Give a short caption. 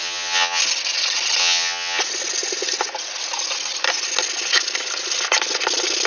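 Reclaimed pine frame pieces being hand-sanded with sandpaper.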